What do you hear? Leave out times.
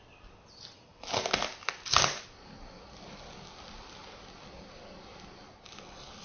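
A plastic cover crinkling loudly in two short bursts as it is pulled off a bowl of risen bread dough.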